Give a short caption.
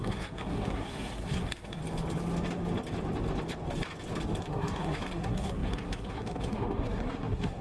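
Inside a 2004 Subaru Impreza WRX STI rally car at full stage speed on gravel: the turbocharged flat-four engine working hard, its pitch rising and falling with throttle and gear changes. Under it runs loud tyre and gravel noise, with stones clicking against the underbody.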